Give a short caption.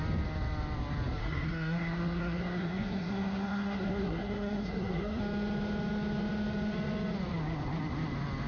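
Rotax 125 cc single-cylinder two-stroke kart engine on a lap at racing pace.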